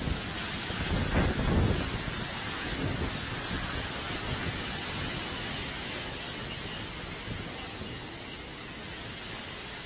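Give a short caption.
Typhoon-force wind and driving rain battering the microphone: a loud, steady rush of noise that surges in three stronger gusts.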